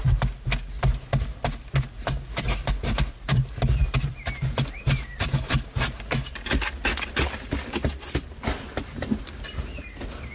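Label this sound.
hand tools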